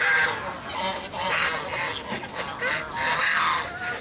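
Poultry calling: a run of about six loud calls, each shorter than a second.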